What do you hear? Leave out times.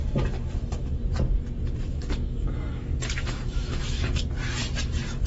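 A deck of astrology oracle cards shuffled by hand.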